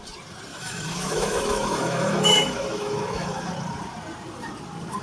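A motor vehicle passing close by, its sound swelling and then easing off, with a brief high-pitched squeal at its loudest point.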